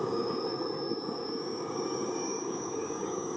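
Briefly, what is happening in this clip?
Small gas-turbine engine of a radio-controlled model jet running, a steady loud rush with a high whine that climbs slowly in pitch.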